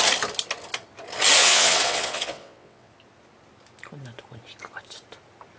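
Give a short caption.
Brother KH970 knitting machine's lace carriage pushed back and forth along the metal needle bed to transfer stitches for a lace pattern.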